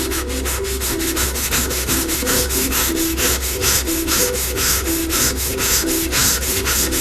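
Sandpaper being rubbed by hand over the rusty steel blade of an old Warranted Superior handsaw in quick back-and-forth strokes, several a second, stopping shortly before the end. The paper scratches and bites cleanly because the oil and grime have been scraped off the blade.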